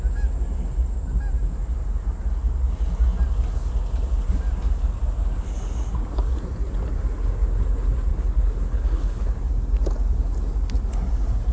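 A steady low rumble with a fluctuating level, and a few faint clicks.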